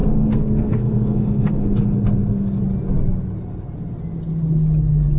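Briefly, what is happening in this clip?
Lorry's diesel engine running as the truck drives slowly, with a low rumble.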